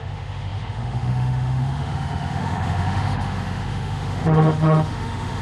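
Classic Scania truck's diesel engine running as the truck pulls away, with two short horn toots about four and a half seconds in.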